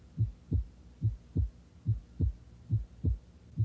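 A heartbeat: steady lub-dub pairs of low, dull thumps, about 70 beats a minute.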